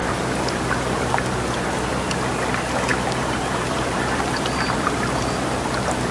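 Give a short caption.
Steady sound of moving water, an even wash with scattered small ticks and a low steady hum underneath.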